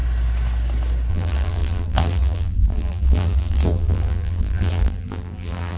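A few short, sharp clicks, the clearest about one and a half seconds in, over a steady low hum: cracks from a chiropractic thrust on the mid (thoracic) spine. The hum drops suddenly near the end.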